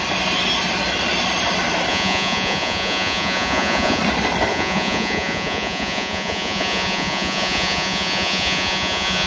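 Hopper wagons of a long freight train rolling past at close range: a steady rumble of steel wheels on the rails, swelling slightly about halfway through.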